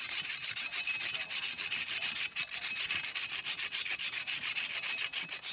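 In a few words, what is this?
hand saw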